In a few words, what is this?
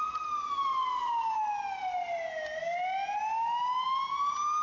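siren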